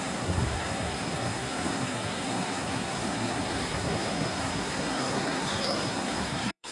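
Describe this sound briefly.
Loud, steady rush of muddy floodwater pouring over a road.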